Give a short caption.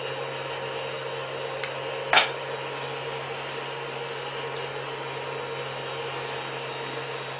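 Creality Mini 3D printer's fans running with a steady electric hum while the bed is heated.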